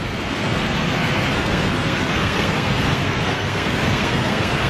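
Steady rushing noise of the Maligne River running through the canyon below, mixed with wind buffeting the microphone.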